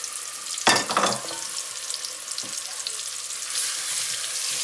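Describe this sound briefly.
Hot oil sizzling in a pan as a wet masala of onion, garlic and ground spices goes in and is stirred.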